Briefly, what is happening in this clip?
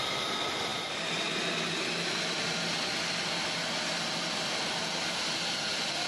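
Fighter jet engines at low taxi power, an F-35 among them: a steady high-pitched whine over a broad roar that holds at one level.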